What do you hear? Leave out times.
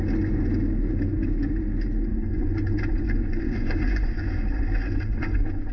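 Rally car's engine pulling at a fairly steady speed, heard from inside the stripped, caged cabin, with gravel and stones ticking and rattling against the underside of the car.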